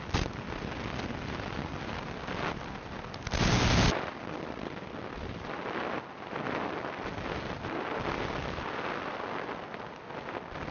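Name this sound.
wind noise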